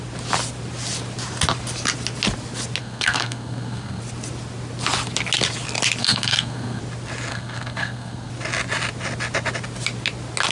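Paint marker at work on a painted board: faint scratchy strokes of the tip on the surface and a scatter of sharp little clicks and taps as markers are picked up and handled, loudest about five and a half seconds in. A faint steady low hum lies underneath.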